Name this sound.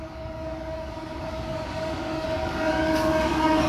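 freight train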